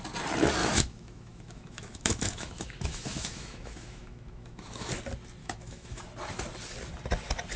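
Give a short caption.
Handling noise as a sealed case of card boxes is opened: scattered knocks and clicks.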